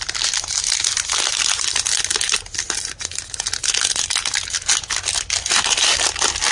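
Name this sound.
card wrapper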